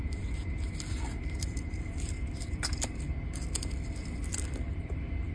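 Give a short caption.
Metal jewelry chains and pendants being handled.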